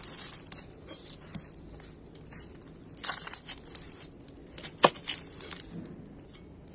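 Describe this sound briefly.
Red onion being peeled with a kitchen knife on a wooden cutting board: the dry papery skin crackles and tears in short repeated bursts.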